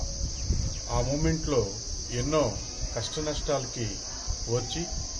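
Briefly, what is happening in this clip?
A man talking continuously, over a steady, unbroken high-pitched insect chirring, like crickets.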